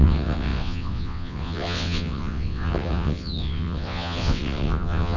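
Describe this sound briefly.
Kayak being paddled: paddle blades dipping and water splashing and dripping in a steady rhythm over a low rumble.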